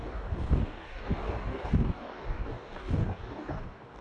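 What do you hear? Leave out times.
Wind buffeting the microphone in gusts over small waves lapping at the shore, with a few faint clicks.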